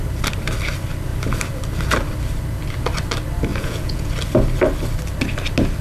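Tarot cards being picked up and gathered from a cloth-covered table: light clicks and taps of card against card, with two sharper clicks about two-thirds of the way in, over a low steady hum.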